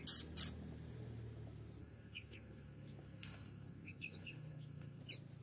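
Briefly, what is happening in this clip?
Indian ringneck parakeet chick calling.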